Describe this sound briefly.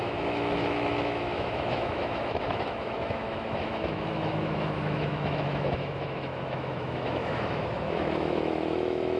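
Motorcycle engine running under way, heard from the rider's seat over a steady rush of wind.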